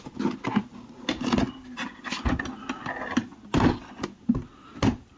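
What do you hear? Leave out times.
Clicks, knocks and rubbing of hard plastic as hands handle and turn an automatic pet feeder's food container.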